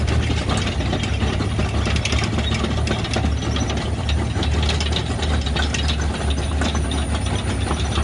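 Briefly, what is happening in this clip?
Vogel self-propelled squash harvester at work: its engine runs steadily with a deep drone, over a continuous rattling clatter from its chain conveyors and pickup reel.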